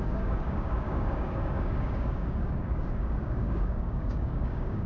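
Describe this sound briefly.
Steady road noise inside a car driving at highway speed: engine and tyre rumble with wind noise.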